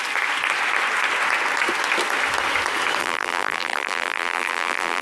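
Audience applauding steadily at the close of a talk, with many individual claps standing out.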